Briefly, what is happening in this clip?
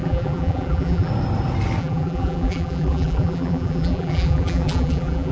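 Running rumble of an MTR M-train carriage with a thin steady whine and scattered clicks as it slows into a station.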